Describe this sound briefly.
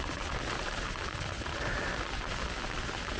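Rain falling steadily: a soft, even hiss scattered with small ticks of individual drops.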